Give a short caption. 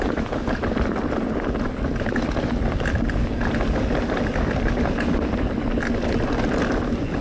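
Mountain bike descending a rough dirt trail: a steady rush of tyres and wind on the microphone, with frequent rattles and knocks as the bike goes over bumps.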